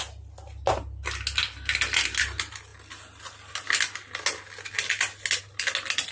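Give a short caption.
Blister packet of clear plastic on a backing card being opened by hand.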